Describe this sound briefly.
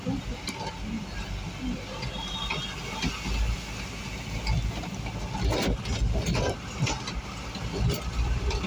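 A vehicle driving slowly on a rough road, heard from inside the cab.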